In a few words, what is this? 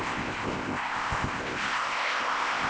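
jet engine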